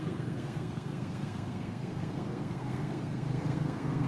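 A steady low engine hum that grows louder near the end.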